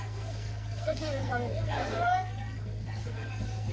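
Several people talking over one another, with a steady low hum underneath.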